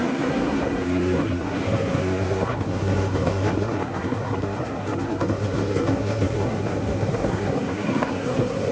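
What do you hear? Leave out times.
Small outboard motor on an open boat running at speed.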